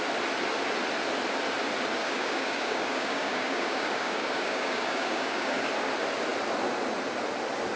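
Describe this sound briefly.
High-pressure coolant spraying from the spindle of a Makino five-axis horizontal machining centre while it mills a titanium part: a steady rushing hiss with no clear tone or rhythm.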